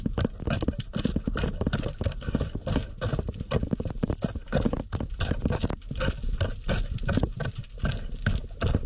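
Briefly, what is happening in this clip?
Underwater recording.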